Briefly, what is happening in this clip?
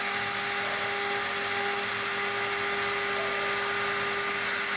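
CNC engraving machine's high-speed spindle running with a steady whine while a small engraving bit cuts into a wood board, with a steady hiss over the whine.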